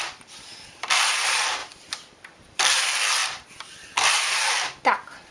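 Knitting machine carriage pushed back and forth across the needle bed, knitting rows: four sliding strokes, each under a second, about a second and a half apart.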